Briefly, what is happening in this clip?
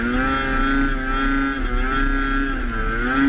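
Snowmobile engine running hard through deep powder, its pitch dropping and climbing back again and again as the throttle is eased and reopened.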